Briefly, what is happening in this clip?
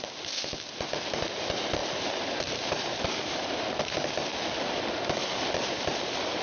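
Consumer fireworks: a ground fountain hissing steadily.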